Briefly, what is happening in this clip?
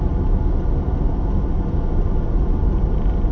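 A car's steady low driving rumble of engine and road noise, heard from inside the cabin.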